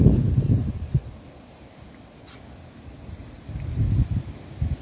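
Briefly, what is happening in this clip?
A steady high-pitched drone of insects shrilling in the vegetation, with irregular low rumbles of wind buffeting the microphone.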